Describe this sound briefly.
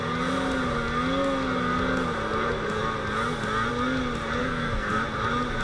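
Snowmobile engine running steadily under throttle while the sled travels through deep powder, its pitch wavering slightly up and down with the throttle.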